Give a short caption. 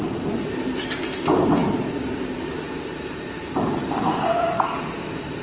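Overhead crane running as it lifts a load of steel I-beams, in three mechanical surges.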